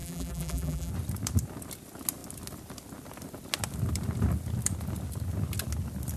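Wood campfire crackling, with sharp, irregular snaps and pops over a low rumble of the flames.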